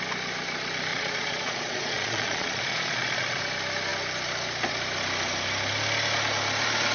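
Nissan Patrol 4WD engine running at low revs as the vehicle crawls slowly over a rutted dirt track, growing louder as it draws near.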